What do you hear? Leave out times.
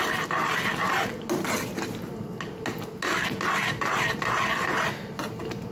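A metal spoon stirring and scraping a thick milk-and-paneer mixture in a metal pan, with repeated scrapes and clinks against the pan's sides and bottom.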